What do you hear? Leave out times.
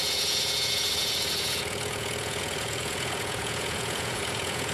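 Antique belt-driven circular sawmill running, with the engine that drives it chugging steadily. Over it, the blade whines higher as it cuts through a log.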